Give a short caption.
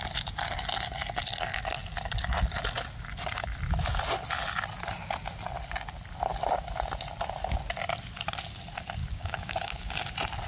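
Hands digging and scraping through dry grass and crumbly soil.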